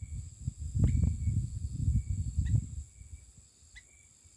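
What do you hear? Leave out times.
Steady high-pitched insect drone with a faint regular chirping, typical of crickets and cicadas in a rural plantation.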